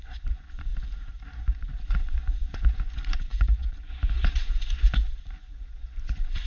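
Skis running through deep powder snow, heard through an action camera's microphone: a heavy wind rumble on the mic that swells and drops, a hiss of snow, and many scattered sharp clicks and knocks.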